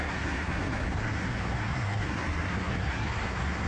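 BR 52 steam locomotive shunting slowly: a steady hiss over a low rumble, with no distinct exhaust beats, and wind buffeting the microphone.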